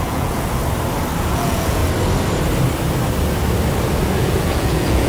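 Steady low mechanical rumble, slowly growing louder toward the end.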